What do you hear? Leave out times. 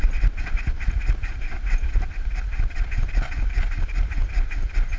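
Dog panting rapidly and rhythmically as it walks, heard close up from a camera strapped to its back, over a steady low rumble of wind and rubbing on the camera.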